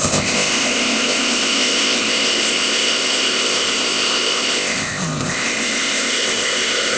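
Countertop blender running at high speed, blending a chocolate frappé of milk, cocoa and ice. The motor spins up at the start, slows and speeds back up about four and a half seconds in, then runs steadily again.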